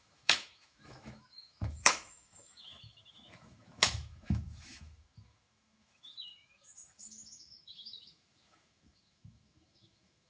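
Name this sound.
martial arts form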